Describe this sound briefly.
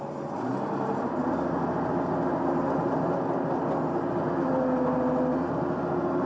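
Crawler track loader's diesel engine running steadily, heard from the operator's seat.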